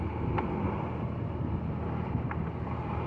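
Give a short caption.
A steady low motor hum.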